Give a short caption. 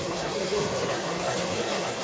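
Freight train cars rolling past at speed on the adjacent track.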